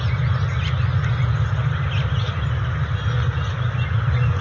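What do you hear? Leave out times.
Outdoor ambience at an eagle nest: birds singing in the background, with scattered chirps and a trill, over a steady low rumble.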